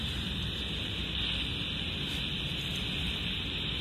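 Steady hiss of shortwave band noise from the speaker of a Quansheng UV-K5 handheld receiving single sideband on the 20 m band, with no station audible between transmissions.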